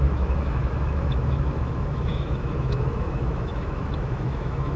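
Jeep Wrangler's engine idling, a steady low rumble.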